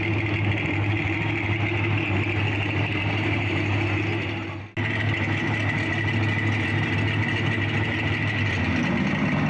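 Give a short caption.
Big-tire no-prep drag cars' engines running loudly at the starting line.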